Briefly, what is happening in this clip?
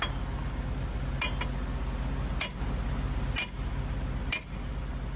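Sledgehammer blows on steel, driving the master pin into an excavator's track chain.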